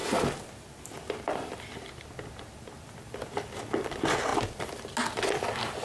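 Hands handling and shifting a partly sewn leather bag: scattered soft rustles of leather and a few small clicks and taps.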